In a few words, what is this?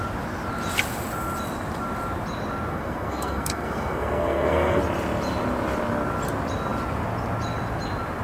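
reversing alarm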